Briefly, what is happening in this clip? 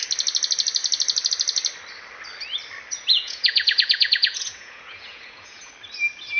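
Sikatan londo, a flycatcher, singing loud, fast trilled phrases mixed with sharp high chirps.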